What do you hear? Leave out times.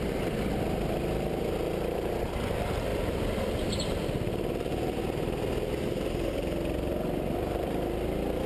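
Gas-powered go-kart engine running hard under racing load. Its pitch rises as the kart accelerates and drops off when it lifts for the corners, over and over.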